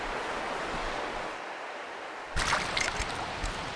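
Steady rush of river current, then about two and a half seconds in a sudden, much louder run of splashing as a hooked creek chub thrashes at the surface close by.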